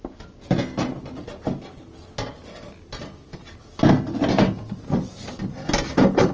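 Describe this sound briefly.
Refrigerator's sheet-metal rear access panel being fitted by hand: irregular clanks, knocks and rattles of the metal cover against the cabinet.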